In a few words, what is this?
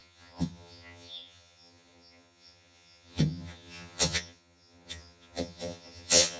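tube bender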